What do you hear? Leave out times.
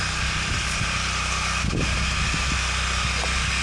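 Steady background hiss and low hum, with a few soft low thumps.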